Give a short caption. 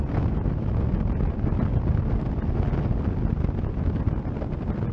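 Caterham Seven race car driven hard on track, heard from its open cockpit: the engine running under load, with heavy wind buffeting on the microphone throughout.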